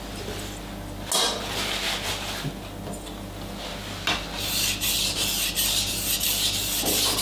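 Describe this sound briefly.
A Global kitchen knife's steel blade being stroked back and forth on a wet whetstone.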